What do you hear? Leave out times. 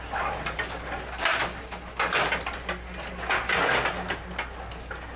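Stiga table hockey game in play.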